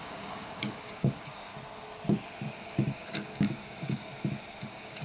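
A metal blade scraping underfill compound off an iPhone 6 logic board around the U2301 camera chip: a run of about a dozen short knocks, two or three a second, over a steady background hiss.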